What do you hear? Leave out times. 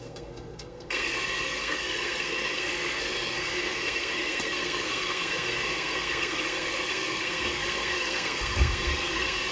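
A click.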